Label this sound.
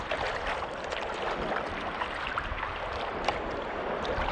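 kayak in water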